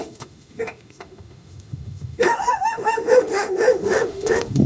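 Dog whining and yelping in a high, wavering voice, starting about halfway through; before it only a few faint clicks.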